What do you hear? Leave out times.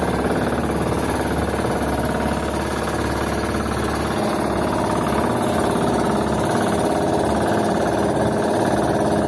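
A small fishing boat's engine running steadily under way, loud and close.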